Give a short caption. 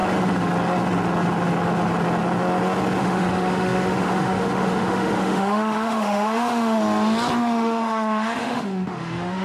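Hill-climb race car engine working hard through the gears, its pitch climbing and dropping as it passes and brakes for a bend.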